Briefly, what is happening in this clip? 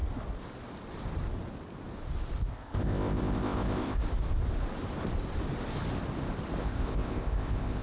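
Wind buffeting the microphone over surf and breaking waves.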